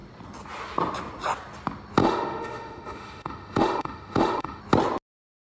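Tennis balls struck by a racket on forehand swings, with ball bounces: four sharp pops, the last three close together, and a few softer knocks before them, each echoing briefly in a covered court.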